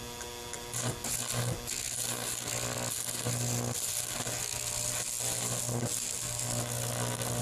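Electric arc from a microwave-oven-transformer high-voltage pencil (about 2300 volts) burning across an old phone, a loud buzzing hum with crackling, broken by a few short dips. Near the end the crackle stops, leaving a quieter steady hum.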